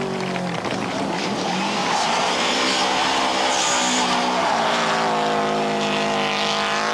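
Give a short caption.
A rally car's engine being driven hard through a slalom, revving up and dropping back over and over with the gear changes and lifts. Its tyres squeal as it slides on the loose surface.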